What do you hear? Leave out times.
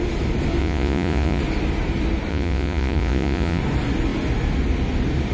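MTR Tsuen Wan Line M-Train electric multiple unit running along an underground station platform: a steady rumble of wheels on rail and traction motors, with a faint motor hum.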